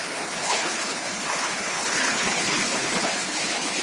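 Shallow surf washing up the beach and around a stranded shark, a steady rushing hiss of breaking, foaming water. Faint voices of people can be heard behind it.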